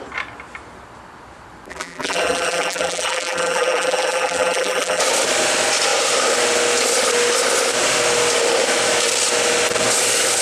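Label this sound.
bandsaw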